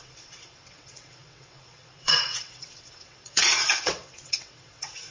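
A kitchen utensil clinking against a pot and the blender jar as soup liquid is ladled in: one sharp clink a couple of seconds in, then a short run of clinks and knocks a second or so later.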